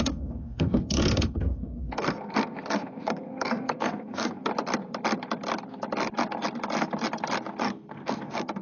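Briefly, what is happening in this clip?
Ratchet wrench clicking as a van seat's floor bolt is backed out.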